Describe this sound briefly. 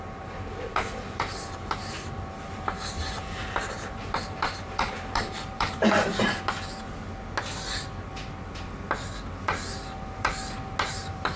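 Chalk writing on a blackboard: a long run of sharp taps and short scratches as symbols are written.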